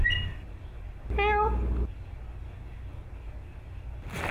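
A cat meows once, a short call about one and a half seconds in. A rushing noise builds up near the end.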